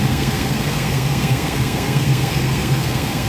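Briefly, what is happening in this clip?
Liebert Challenger precision air conditioner running with its fan at full speed after being switched on remotely.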